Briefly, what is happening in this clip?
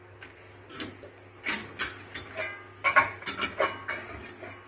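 Rebuilt hand-operated bucket grease pump being worked by its lever, with irregular metallic clicks and clacks from the handle linkage and piston as grease is forced out of the outlet in a test of the repaired pump.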